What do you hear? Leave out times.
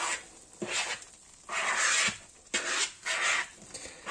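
A spoon stirring flour, yeast starter and water into a sticky langos dough in a bowl.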